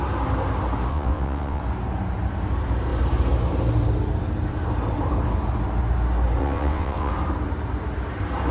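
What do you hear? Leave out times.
A car being driven: a steady low rumble of engine and road noise, with a few brief swells.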